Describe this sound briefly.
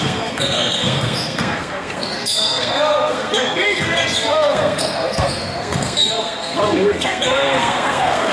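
Basketball bouncing on a hardwood gym floor during play, with players and spectators calling out and shouting, echoing in a large gym.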